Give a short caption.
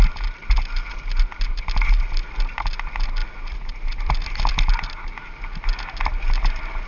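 Helmet-camera sound of a downhill mountain bike at speed on a dirt track.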